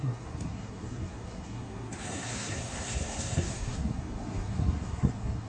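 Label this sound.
traffic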